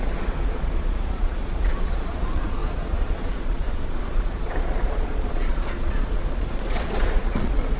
Place Charles de Gaulle, Lille, France - (406) Soundwalk around La GrandPlace in Lille
Binaural soundwalk around Place Charles de Gaulle (La Grand'Place) in Lille.
recorded with Soundman OKM + Sony D100
sound posted by Katarzyna Trzeciak
Hauts-de-France, France métropolitaine, France, 14 November 2018